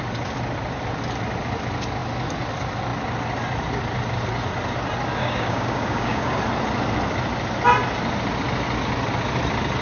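Street traffic noise with a steady low engine hum from stopped buses, and a single short vehicle horn toot about seven and a half seconds in.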